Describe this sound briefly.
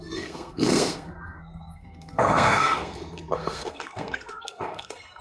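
A person eating rohu fish curry by hand.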